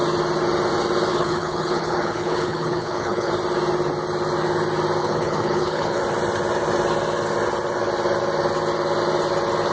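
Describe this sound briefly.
John Deere 8R tractors' diesel engines running steadily as they pull tillage implements through a field, a constant even engine note with no changes in pitch.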